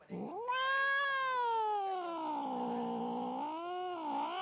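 A cat yowling at another cat: one long drawn-out call that rises at first, sinks slowly, wavers, then climbs again near the end.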